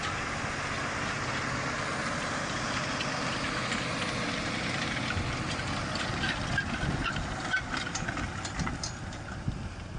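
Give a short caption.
John Deere 9620RX quad-track tractor's diesel engine running under load as it pulls a Horsch Joker disc harrow through the soil, growing louder as it comes nearer.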